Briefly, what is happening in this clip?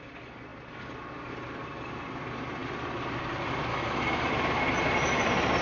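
British Railways Class 03 diesel shunter, with its Gardner eight-cylinder engine, drawing a train of coaches past at low speed, growing louder as it comes close.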